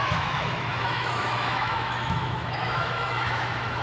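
Gym noise during an indoor volleyball rally: a steady hum of background chatter with a few short knocks of the ball and players' feet on the court.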